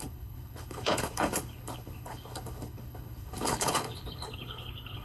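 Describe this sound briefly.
Fiberglass fish sticks being pushed and fed through a drilled hole in wooden deck framing: scattered scrapes and knocks.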